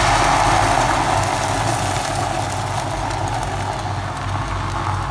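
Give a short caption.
Beaten egg poured into a hot nonstick frying pan and sizzling as it spreads.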